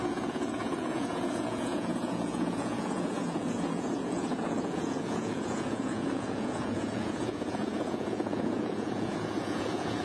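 Mil Mi-17 military transport helicopter flying low overhead, with steady, loud rotor and turbine engine noise.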